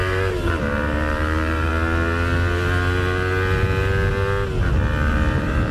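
Yamaha MT-03's 321 cc parallel-twin engine with an aftermarket exhaust, pulling under hard acceleration. Its pitch climbs, dips at an upshift about half a second in, climbs steadily again and dips at a second upshift about four and a half seconds in.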